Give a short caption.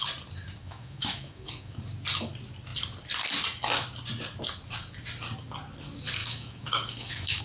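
Close-up eating sounds of a person chewing rice and rohu fish curry eaten by hand: irregular wet smacks and clicks of the mouth.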